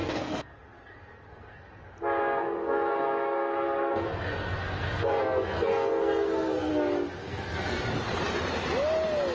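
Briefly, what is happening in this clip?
Trains passing at speed, with steel wheels clattering over the rail joints.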